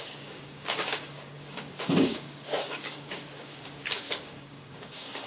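Sheets of paper rustling and creasing in short bursts as a paper airplane is folded by hand, with a soft thump about two seconds in.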